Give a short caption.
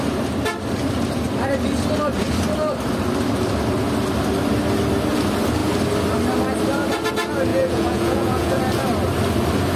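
A bus engine and road noise heard from inside the cabin while driving. The engine pitch falls and rises with speed, and horns honk several times.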